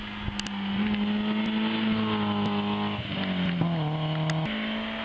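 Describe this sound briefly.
Rally car engine, a BMW E30 saloon, pulling hard as it drives past. Its engine note climbs.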